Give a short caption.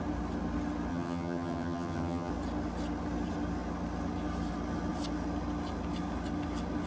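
Rubber eraser block rubbing dried masking fluid (frisket) off watercolour paper.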